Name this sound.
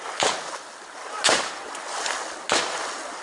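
gunshot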